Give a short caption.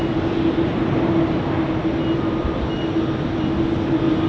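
Boeing 787-9's Rolls-Royce Trent 1000 turbofans at takeoff thrust as the airliner lifts off and climbs away.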